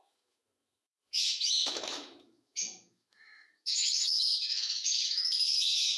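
Caged green parakeets screeching: a harsh call about a second in, a few short calls, then a long run of shrill screeching from about three and a half seconds in that stops shortly before the end.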